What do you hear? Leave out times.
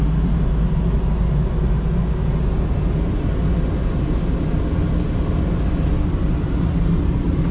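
Steady in-flight cabin noise of an Airbus A330-200, heard inside the lavatory: an even, low rumble of engines and airflow with a steady low hum.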